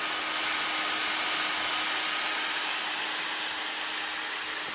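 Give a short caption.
Electric heat gun running, a steady blowing rush with a faint steady hum, shrinking heat-shrink tubing over a wire splice.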